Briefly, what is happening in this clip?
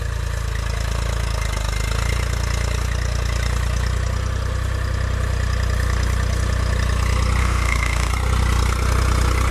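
Eicher 380 tractor's diesel engine running steadily under load as it pulls a tined cultivator through ploughed soil.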